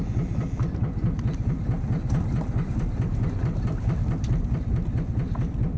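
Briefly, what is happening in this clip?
Fishing boat's engine running steadily at a constant speed: a loud, even low-pitched drone with a fast pulsing beat.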